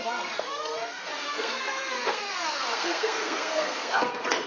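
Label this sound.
voices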